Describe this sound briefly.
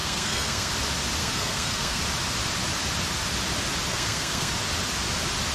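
Sgwd-yr-Eira waterfall, about 25 feet high, pouring into its plunge pool: a steady, unbroken rush of falling water.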